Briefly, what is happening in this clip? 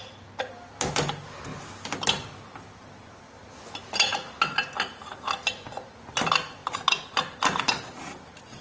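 Metal parts of a disassembled air-conditioning compressor clinking and knocking as they are handled and turned over by hand. Irregular clicks and clanks, some in quick clusters.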